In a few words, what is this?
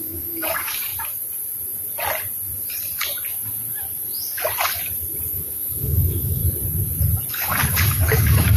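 water splashing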